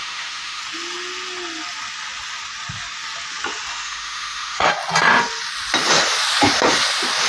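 Diced boiled potatoes sizzling in hot oil and masala in a metal kadai, a steady hiss. About five seconds in, a flat metal spatula starts scraping and stirring the pan in several sharp strokes.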